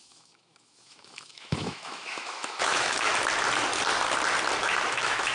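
A single thump about one and a half seconds in, then the congregation applauding from about two and a half seconds in: dense, steady clapping.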